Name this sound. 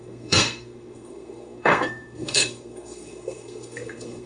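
whisk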